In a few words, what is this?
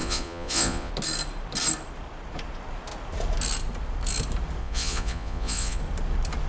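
ratchet wrench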